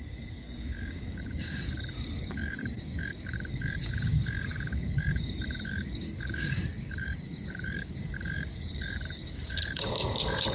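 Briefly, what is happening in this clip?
A night chorus of frogs calling in dense overlapping pulses.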